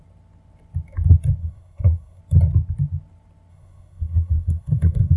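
Typing on a computer keyboard in about four short bursts of keystrokes with pauses between them, the longest burst near the end.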